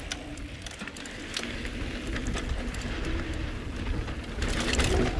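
Mountain bike rolling along a dirt singletrack trail: tyre rumble and wind noise that grow louder as speed builds, with many small knocks and rattles from the bike going over bumps.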